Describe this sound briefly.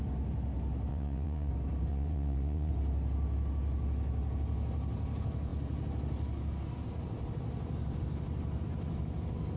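Moving city bus heard from inside the cabin.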